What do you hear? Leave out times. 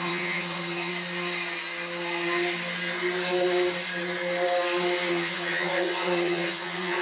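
Small corded electric palm sander running against the bus roof, sanding the old paint back. It gives a steady motor hum over a grinding hiss that wavers slightly as the sander is pressed and moved.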